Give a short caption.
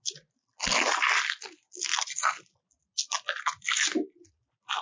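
Plastic protective wrap crinkling as it is pulled off and handled around a roll of DTF transfer film, in irregular rustles with short pauses between.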